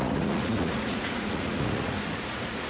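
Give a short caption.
Thunder rolling and dying away over steady rain.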